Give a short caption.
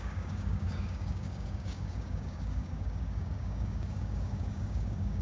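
Low, steady rumble of diesel freight locomotives, EMD GP38-3 and SD40-2 units, moving slowly.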